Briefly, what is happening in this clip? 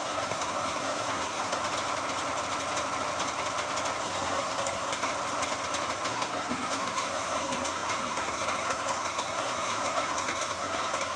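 Crawler bulldozer's diesel engine running steadily under load, with metallic clanking from its tracks and gear.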